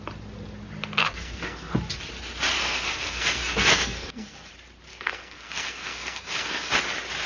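A clear plastic bag rustling and crinkling as it is handled, in a few bursts with short pauses between them.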